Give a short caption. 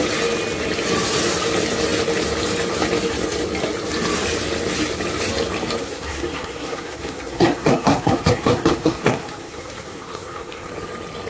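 Beef liver in spice paste sizzling as it is fried in an open aluminium pressure cooker, stirred with a wooden spatula.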